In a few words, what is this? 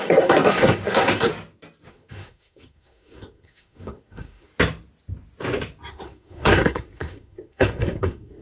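dough kneading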